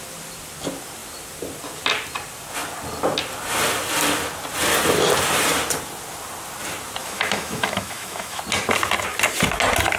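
Screwdriver turning a screw in a Stihl string trimmer's engine housing: handling knocks and rustling, then a run of rapid clicks in the last third.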